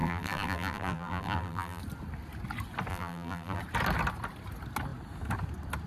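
Scuffs and sharp knocks as people climb from a rock into an inflatable rubber raft, the loudest knock about four seconds in.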